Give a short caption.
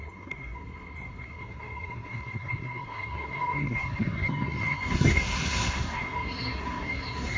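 Exo commuter train of bilevel coaches rolling along the platform.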